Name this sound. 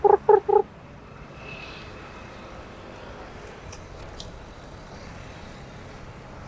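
car horn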